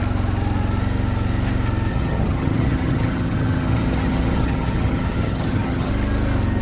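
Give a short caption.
ATV engine running steadily as it drives along a trail, its pitch rising and falling a little with the throttle.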